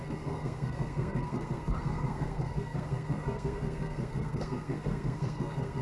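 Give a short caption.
Electric local train running along the line, heard inside the carriage: a steady running hum with wheel-on-rail noise.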